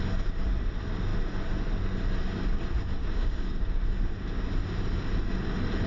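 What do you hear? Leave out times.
Kubota DC-70Plus rice combine harvesters running under load while cutting rice: a steady diesel engine drone mixed with the noise of the harvesting machinery.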